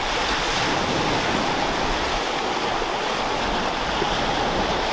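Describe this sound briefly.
Sea surf washing onto a beach in repeated swells, with wind rumbling on the microphone.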